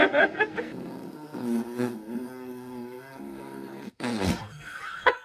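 A few quick vocal bursts, then a low, buzzy, steady sound like a blown raspberry, held for about two seconds, and short vocal bursts near the end.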